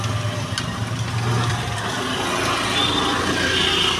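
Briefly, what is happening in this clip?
Street traffic running in the background as a steady low hum.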